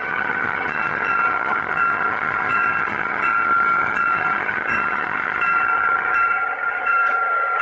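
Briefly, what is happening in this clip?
Onboard sound system of an MTH S scale C&O diesel locomotive model.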